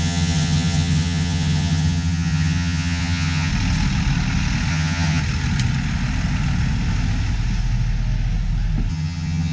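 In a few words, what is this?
combine harvester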